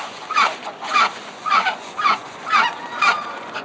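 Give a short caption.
Flock of greylag geese honking.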